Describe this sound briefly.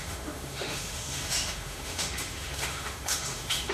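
Eating stir-fried rice noodles with chopsticks: chewing with scattered short clicks of the chopsticks against the bowl.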